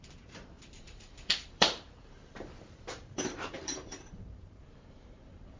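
Hand tools being handled and set down: scattered clicks and knocks, two sharp knocks about one and a half to two seconds in, then a cluster of clinks with a brief metallic ring around three and a half to four seconds.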